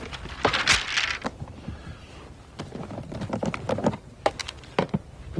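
Bamboo canes clattering against each other and a plastic box as a bundle is lifted, loudest about a second in, followed by scattered small clicks and knocks of handling the plastic box and its strap.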